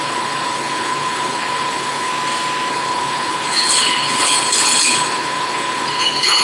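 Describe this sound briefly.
Scattered metallic clinks and knocks as a steel crane hook and shackle are handled against stacked steel test weights.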